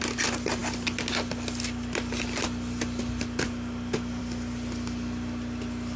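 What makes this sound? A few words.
VHS case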